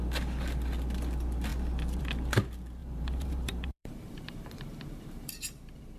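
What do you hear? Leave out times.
Scattered light clicks over a steady low hum. After a break, a fork and knife click and scrape against a black plastic frozen-dinner tray as baked chicken is cut.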